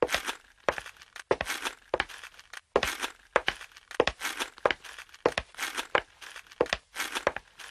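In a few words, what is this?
crackling noise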